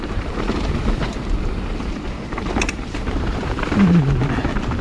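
Mountain bike descending a rough, muddy trail: tyres rumbling over ground and roots, with the bike rattling and a sharp knock about two and a half seconds in, and wind buffeting the action camera's microphone.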